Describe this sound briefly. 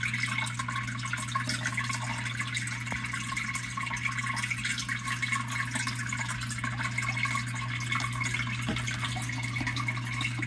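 Steady trickling and dripping water over a low, steady hum, with small splashes from a metal spoon scooping in a plastic tub of water.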